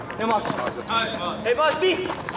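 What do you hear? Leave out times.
Soccer ball being kicked on an arena court.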